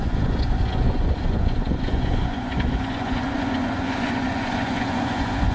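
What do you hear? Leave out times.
CLAAS Lexion combine harvester running under load while cutting and threshing soybeans. Its engine and threshing machinery make a steady noise that grows a little louder as it draws close.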